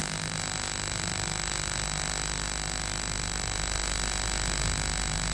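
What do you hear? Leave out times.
Steady electrical hum and hiss of the recording equipment, with a constant high-pitched whine and a low rumble underneath; no distinct sound events stand out.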